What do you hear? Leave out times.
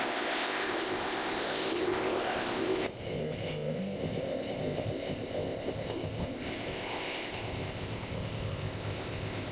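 Turbocharged six-cylinder engine of a Chevrolet Opala drag car revving.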